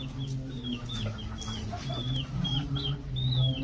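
Chicks peeping: short high calls, about two or three a second, over a steady low hum.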